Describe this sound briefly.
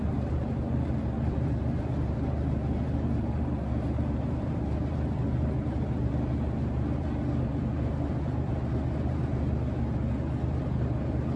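Diesel engine of an M816 military wrecker running steadily while it works its crane boom.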